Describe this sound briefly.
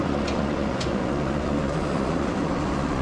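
JCB 3DX backhoe loader's diesel engine running steadily while the backhoe arm digs, heard close up from beside the machine.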